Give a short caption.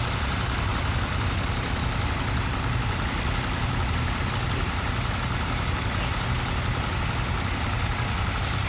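Ferguson TE20 tractor engine running steadily under load as it pulls a mounted plough through the field, a low, even engine note throughout.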